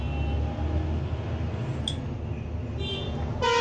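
A short, loud horn toot near the end, over a steady low rumble of background noise, with a faint tap about halfway through.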